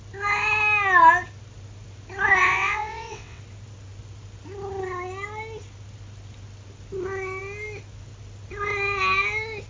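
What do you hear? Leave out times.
Elderly calico cat howling.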